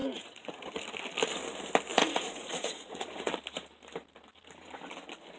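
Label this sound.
packing material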